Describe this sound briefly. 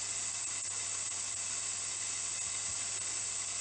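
Steady high-pitched hiss with a low, even hum underneath, unchanging and with no distinct events: a constant background noise floor.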